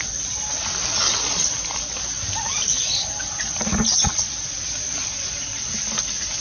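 Steady high-pitched drone of forest insects, with three short high squeaks rising and falling, about one and a half, two and a half and three and a half seconds in.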